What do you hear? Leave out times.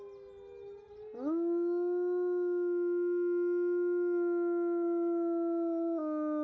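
Gray wolf howling close by in a low-throated tone, answering another wolf's howl.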